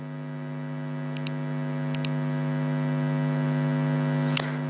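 Steady electrical hum on the narration microphone, made of several evenly spaced tones and slowly growing louder. Computer mouse clicks break in twice as quick press-and-release pairs early on, about a second and a half and two seconds in, with one sharper click near the end.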